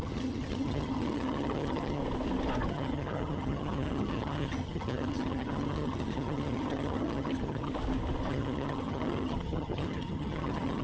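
Mountain bike rolling fast along a dirt trail: steady rumble of tyres and wind on the microphone, with a constant buzzing hum and a few short knocks over the trail.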